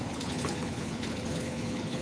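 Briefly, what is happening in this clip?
Inside a moving city bus: the engine runs, the tyres and road make noise, and the body and fittings rattle quickly and constantly.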